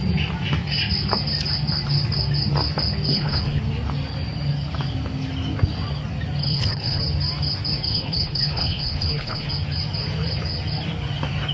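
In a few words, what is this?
insect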